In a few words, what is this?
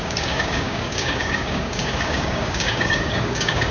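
spring-mounted hands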